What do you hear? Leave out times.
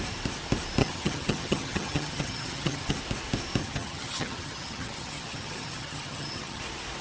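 Pencil shading on paper in quick back-and-forth strokes.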